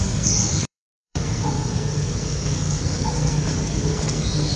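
Outdoor ambience: a steady low hum with a few short, high bird chirps, broken by a half-second dropout to silence about a second in and a sharp click near the end.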